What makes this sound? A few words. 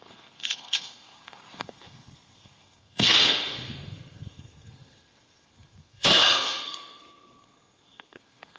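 handgun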